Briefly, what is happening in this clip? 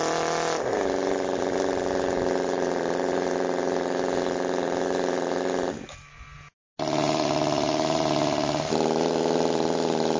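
Cison inline four-cylinder four-stroke water-cooled model gasoline engine running.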